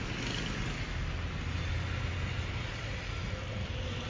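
Steady low background rumble with an even hiss above it; no distinct tool sounds stand out.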